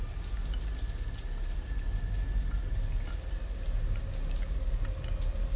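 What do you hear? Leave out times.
A steady, rain-like hiss with fine crackles over a low rumbling drone.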